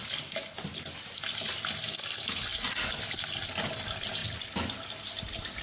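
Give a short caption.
Kitchen tap running into a stainless steel sink while dishes and a plastic basket are washed, the water flow steady.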